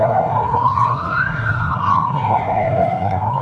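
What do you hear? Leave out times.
Police car siren on a slow wail.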